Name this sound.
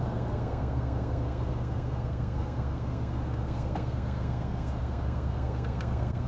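traffic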